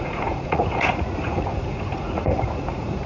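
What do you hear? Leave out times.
Mukbang eating sounds.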